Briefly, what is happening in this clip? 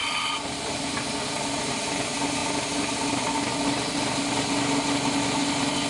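Bench belt sander running steadily.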